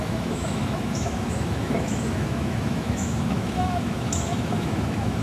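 Open-air background with a steady low rumble and faint distant voices, over which a small bird gives short high chirps, about seven of them at irregular intervals.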